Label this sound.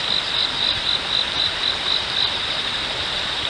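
insect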